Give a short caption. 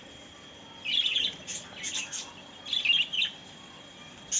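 Caged budgerigars chirping.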